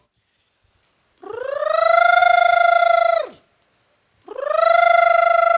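A man's singing voice doing a vocal warm-up exercise: two long held notes of about two seconds each, on the same pitch, each sliding up into the note and dropping off at the end, with a fast flutter running through them.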